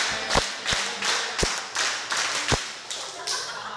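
A group's hand claps with a few sharp thumps mixed in, irregularly spaced and loudest in the first three seconds, as a clap is passed quickly around a circle in a game.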